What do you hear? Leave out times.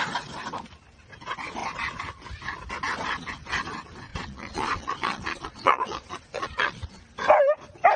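A dog barking and yipping while chasing monkeys.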